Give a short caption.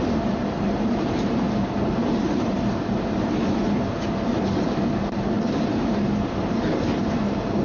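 Front-loading washing machine running a wash cycle.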